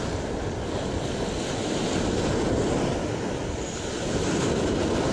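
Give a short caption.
Small sea waves breaking and washing up a sandy beach.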